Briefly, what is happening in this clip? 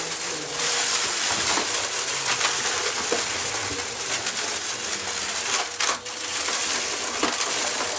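Upright vacuum cleaner running on carpet, its motor holding a steady tone, with crackling and a few sharp clicks as it sucks up a crunchy mix of dry debris.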